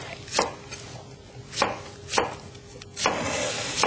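Kitchen knife slicing a green onion on a cutting board, the blade knocking on the board about six times at an unhurried, uneven pace.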